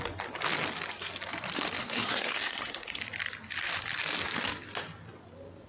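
Clear plastic packaging crinkling and rustling as hands open it and pull out a handheld radio's antenna, in uneven bursts that stop a little before the end.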